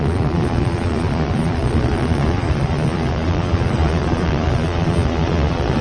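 Muddy flash-flood water rushing past in a fast torrent: a steady, loud rush of water.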